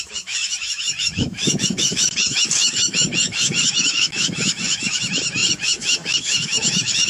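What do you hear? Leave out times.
A dense, continuous chatter of rapid high-pitched animal calls.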